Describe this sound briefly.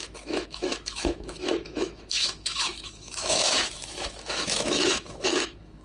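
Hard chunks of frozen ice flecked with buckwheat grains being bitten and chewed.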